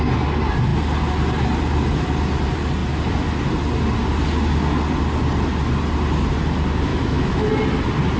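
Indian Railways passenger coaches rolling past at speed: a steady, deep rumble of the wheels and bogies on the rails.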